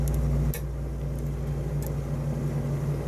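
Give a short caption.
A steady low hum with a hiss over it, stepping abruptly up and down in level several times. A few faint sharp clicks come from a pick working the pins inside a lock cylinder.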